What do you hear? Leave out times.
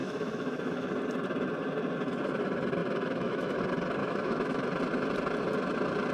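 Liquid-fuel camping stove burner coming up to full burn.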